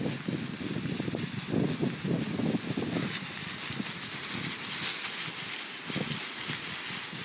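Air blower jet hissing steadily as it blasts sand across the turf, over an irregular low buffeting. The hiss turns brighter about three seconds in.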